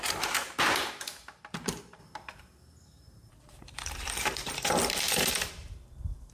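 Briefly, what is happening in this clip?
Unpacking noise.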